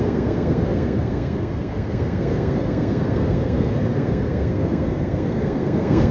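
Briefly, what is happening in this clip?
A motorcycle on the move, heard from the rider's position.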